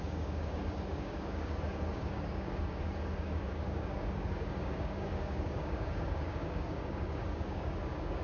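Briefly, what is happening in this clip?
Heavy-lift cargo ship under way close by, its engine giving a steady low rumble.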